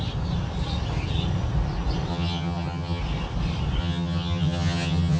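Swiftlets chirping and twittering in a nesting house, many short high calls overlapping, over a steady low rumble.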